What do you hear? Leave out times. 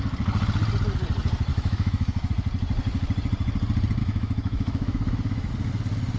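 Motorcycle engine running steadily, with a fast, even pulsing from its firing.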